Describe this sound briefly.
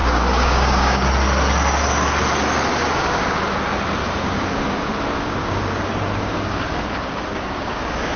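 Passing road traffic: a steady noise of vehicles.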